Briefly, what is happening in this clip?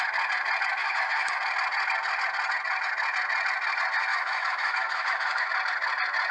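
Model train freight cars rolling past on the track: a steady rattle and scrape of small wheels on the rails.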